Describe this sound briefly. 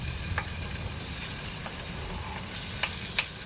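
Camp cooking: a knife chopping green beans on a wooden board.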